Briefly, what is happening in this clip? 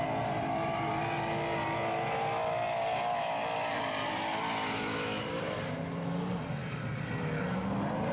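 Dirt-track race car engine running hard at high revs around the oval, its pitch holding fairly steady.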